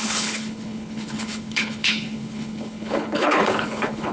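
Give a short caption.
Particleboard furniture panels and trim moldings being lifted out of a carton and set down on a wooden table.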